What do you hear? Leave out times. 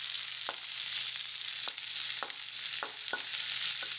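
Sliced onions frying in hot mustard oil in a metal kadhai: a steady sizzle.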